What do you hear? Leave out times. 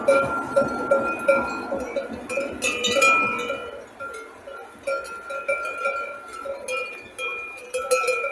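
Sheep bells clanking irregularly as the flock grazes, a jumble of ringing metallic strikes throughout.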